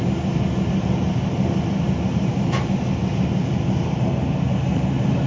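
Train running along the track: a steady low rumble of the moving train, with one short, sharp click about three seconds in.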